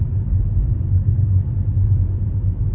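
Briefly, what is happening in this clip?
A car driving, giving a steady low road and engine rumble.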